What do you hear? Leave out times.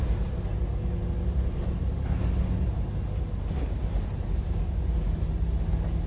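Diesel engine and turbocharger of First Bradford single-deck bus 69571 pulling along, heard from inside the passenger saloon.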